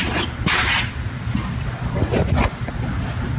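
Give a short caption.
Steady low hum with about five short scuffs and knocks.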